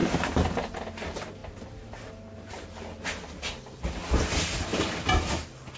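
Cardboard delivery boxes being handled and moved about: scattered knocks, scrapes and rustling, with a louder cluster of bumps between about three and a half and five seconds in.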